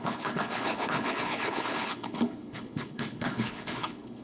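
Sanding sponge rubbed back and forth over a pine board, smoothing patches of dried wood filler. The scratchy strokes come thick and fast for about two seconds, then grow sparser and thin out near the end.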